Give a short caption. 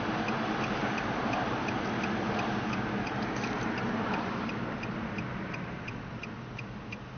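Road and tyre noise inside a moving car, fading as the car slows.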